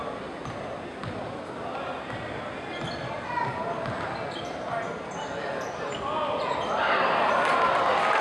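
Indoor basketball game: a ball dribbling on the hardwood court, sneakers squeaking and crowd voices in the gym. About six and a half seconds in, the crowd noise swells louder with shouting.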